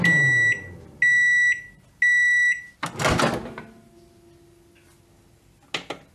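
Microwave oven finishing its cycle: the running hum winds down, three long beeps sound about a second apart, then the door pops open with a clunk a little over two and a half seconds in. Two short clicks follow near the end.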